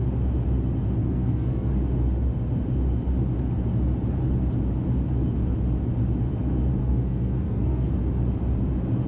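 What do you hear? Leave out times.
Steady drone of a Bombardier Dash 8 Q400's turboprop engines and propellers heard from inside the passenger cabin, a constant low hum with rumble.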